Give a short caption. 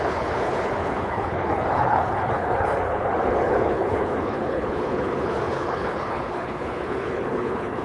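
Jet airliner engines at a runway.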